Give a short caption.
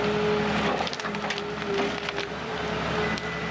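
Ecolog 574E forwarder's diesel engine and crane hydraulics running steadily while the grapple loads branchy conifer tops onto the bunk, the branches crackling and snapping throughout.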